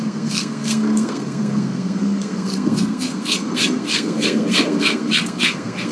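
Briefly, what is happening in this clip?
Stainless steel double-edge safety razor (Razorock Lupo fitted with a Gillette 7 o'clock Super Platinum blade) cutting stubble through shaving lather.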